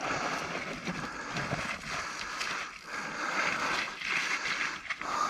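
Mountain bike sliding down a very steep dirt trail, its tyres skidding and scrabbling through the loam in an uneven, rattling run that sounds out of control.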